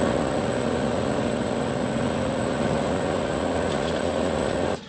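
A steady machine running, with a constant high-pitched whine over a low hum. It starts abruptly and cuts off suddenly near the end.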